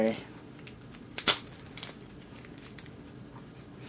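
A short hum from a man's voice at the start, then one sharp crinkle of paper being handled about one and a half seconds in, followed by a few faint ticks.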